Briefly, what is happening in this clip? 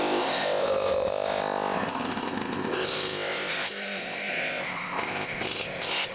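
Small dirt bike's engine revving as it pulls away and rides around a dirt track. The pitch rises and falls over and over with the throttle.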